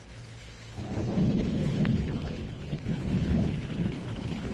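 Heavy rain pouring onto a flooded street, with a loud low rumble. The rumble starts suddenly about a second in, after a quieter steady hum.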